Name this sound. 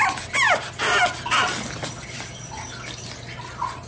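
dog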